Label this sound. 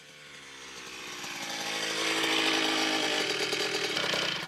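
motor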